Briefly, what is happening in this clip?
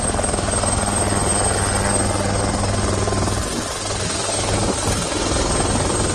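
Small homebuilt single-seat helicopter hovering close by: its engine and rotor run as a loud, steady drone.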